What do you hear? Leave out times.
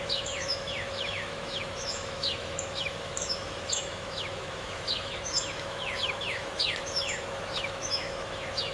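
Small birds chirping: many short, quick notes that sweep sharply down in pitch, coming in loose irregular clusters, over a faint steady hum.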